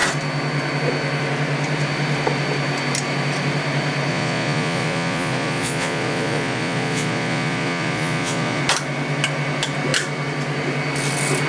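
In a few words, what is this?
scraper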